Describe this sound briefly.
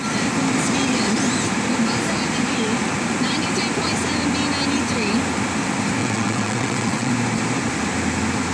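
Steady engine and tyre rumble of a car driving down a road, heard from inside the cabin.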